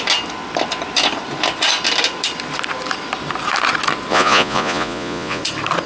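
Irregular clicks, taps and light knocks as parts and wires are handled inside an open metal amplifier chassis, with a heavier thump at the very start.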